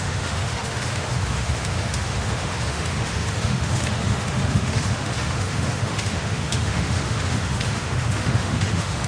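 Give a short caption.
Steady rain falling on forest foliage: a low, even rush with many individual drops heard as small sharp ticks.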